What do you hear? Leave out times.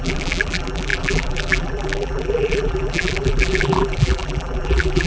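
Water heard underwater, muffled, with low rumbling and gurgling and scattered small clicks and ticks.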